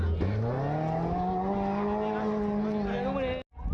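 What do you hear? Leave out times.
Maruti Gypsy's engine revving hard under load in the dirt: its pitch sags.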